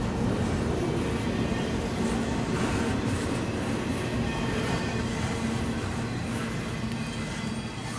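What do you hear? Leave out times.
Double-stack intermodal well cars rolling past on jointed track.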